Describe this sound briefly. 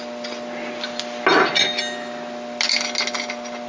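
Steel machine-tool parts being handled and set down on a workbench: scattered metal-on-metal clinks and knocks.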